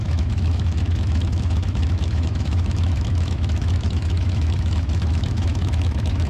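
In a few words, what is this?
motorcycle engine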